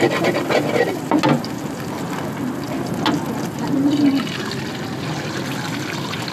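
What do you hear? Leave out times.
Metal spatula scraping and knocking on a large oiled wok.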